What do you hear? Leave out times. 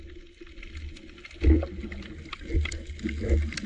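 Muffled underwater sound of water moving around the camera: gurgling and sloshing over a steady low hum, with scattered knocks.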